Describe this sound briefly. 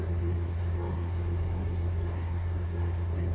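Recycling truck's engine running steadily while its hydraulic grapple crane works: a strong low hum with a higher steady tone that drops out briefly now and then.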